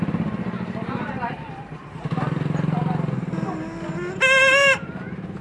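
A vehicle horn honks once, loud and about half a second long, near the end, over a low steady engine hum and voices.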